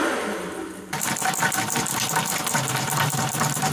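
A mill's drill spindle spinning down after drilling a steel block, its whine falling and fading over about a second and a half. Then a hand tap in a tap handle cutting threads into the steel, with many quick small clicks and scrapes.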